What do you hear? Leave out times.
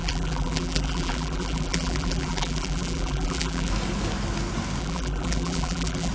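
A thick block of wagyu beef sizzling on a wire-mesh grill over glowing charcoal, with many small scattered crackles and pops from the fat and coals, over a steady low hum.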